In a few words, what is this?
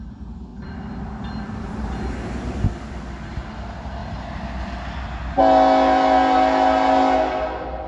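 train horn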